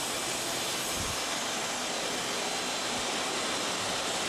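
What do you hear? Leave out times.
An aluminium-profile CNC drilling-milling machine running: a steady, even machine noise, heavy in the high treble, with no breaks.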